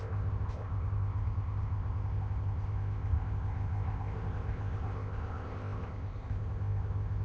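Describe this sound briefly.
12-valve Cummins inline-six diesel engine running with a steady low drone.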